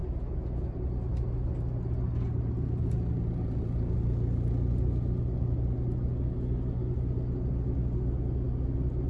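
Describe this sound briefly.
Steady low engine and road rumble heard from inside a moving city bus.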